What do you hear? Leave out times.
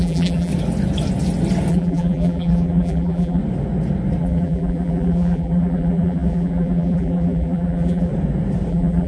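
Steady low background hum.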